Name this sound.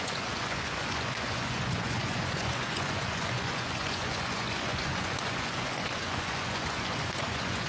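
room tone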